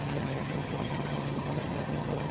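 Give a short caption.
Freight cars rolling past close by.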